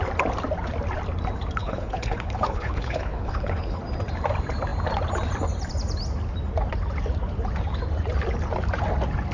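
Swimming-pool water lapping and trickling, a steady run of small irregular splashes and drips.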